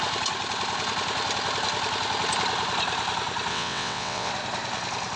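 A 14 hp power tiller's engine running steadily at a fast, even beat, with two light clicks just under half a second in.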